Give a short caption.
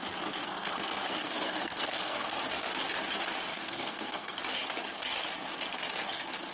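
Goldfish-scooping toy in play.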